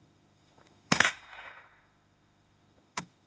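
A single shot from a Ruger 10/22 semi-automatic .22 rifle, a sharp crack with an echo trailing off for about a second, followed about two seconds later by a fainter sharp crack.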